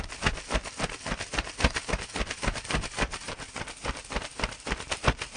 Sound effects > Animals
WINGMisc-CU Bat Wings, Flapping Nicholas Judy TDC
Bat wings flapping. Simulated by me using an umbrella to flap open and close rapidly.
bat, foley, simulation, wings